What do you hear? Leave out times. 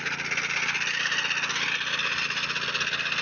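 Walk-behind sod cutter running steadily, its small petrol engine driving the cutting blade as it slices turf, a continuous mechanical noise that never lets up.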